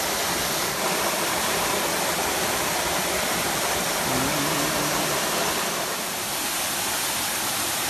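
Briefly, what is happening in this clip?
Small waterfall pouring into a rock pool: a steady, even rush of falling water.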